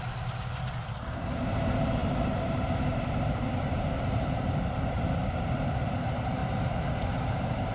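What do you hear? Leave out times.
Case IH 2388 combine running steadily while harvesting corn.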